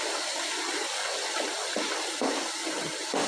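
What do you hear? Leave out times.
Onion-tomato masala sizzling steadily in hot oil in a frying pan as a bowl of yogurt is poured in and stirred through with a wooden spoon.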